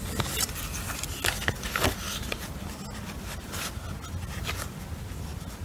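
Plastic cassette tapes and their paper inserts handled by hand: a few sharp clicks and taps, the loudest about two seconds in, with faint rustling between.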